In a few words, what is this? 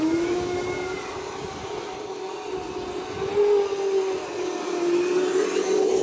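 electric kart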